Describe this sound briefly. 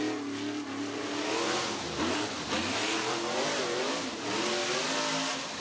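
Rock bouncer buggy engines revving hard in repeated bursts as they climb a rocky ledge, the pitch rising and falling again and again, with many sharp knocks along the way.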